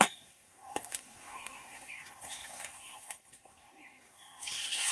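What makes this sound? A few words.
frying oil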